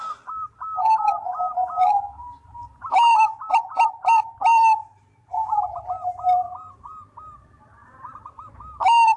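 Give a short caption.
Zebra dove (Bangkok perkutut) cooing.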